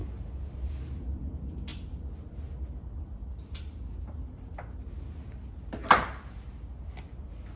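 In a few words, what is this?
handling noise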